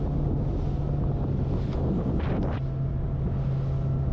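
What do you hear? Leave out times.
Bay boat's outboard engine running steadily under way, with wind buffeting the microphone and water rushing along the hull.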